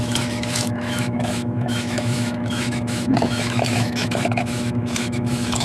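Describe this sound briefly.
Plastic cups and tubs being shifted by hand and rubbed against each other and the tile floor, with a few light knocks, over a steady hum with a constant pitch.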